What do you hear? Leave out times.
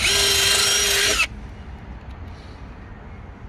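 Cordless drill-driver running in two short runs as it drives anti-split screws into the timber seat frame. Each run is a steady whine that stops suddenly.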